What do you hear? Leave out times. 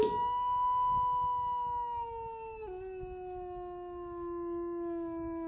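Timber wolf howling.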